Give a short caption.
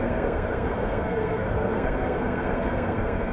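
Large iron ore belt conveyor running, a loud, steady rumble that stays even throughout.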